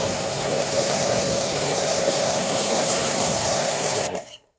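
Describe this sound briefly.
Galilee GPHW 2500 pressure washer spraying.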